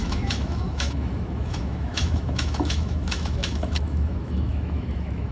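Dry twigs snapping and crackling at a small wood fire: sharp, irregular clicks a few times a second that stop about three and a half seconds in. A steady low hum runs underneath.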